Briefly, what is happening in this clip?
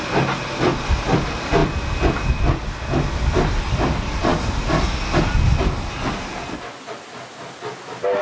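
Steam locomotive No. 2705 working a train of carriages.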